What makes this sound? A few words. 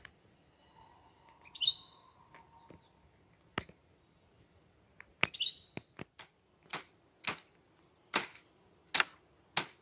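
knocking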